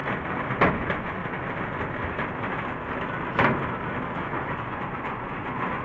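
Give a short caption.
Hailstorm: a steady hiss of hail falling on a tiled roof and grass.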